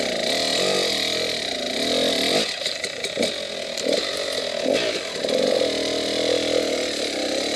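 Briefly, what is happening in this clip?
Enduro motorcycle engine revving up and down in surges as the rider works it over rough ground.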